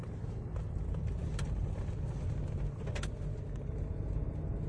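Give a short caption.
Steady low rumble of a car driving over a rough unpaved dirt road, heard from inside the cabin, with a few light knocks now and then.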